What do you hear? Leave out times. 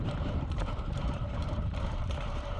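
Steady rush of wind over the microphone of a rider-mounted camera, mixed with tyre noise, as a BMX bike rolls along a dirt race track.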